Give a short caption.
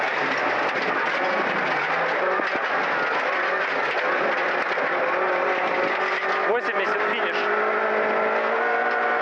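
Lada Samara (VAZ 2108) rally car's four-cylinder engine driven hard, heard inside the cabin over loud road noise; the engine note climbs and drops back at gear changes.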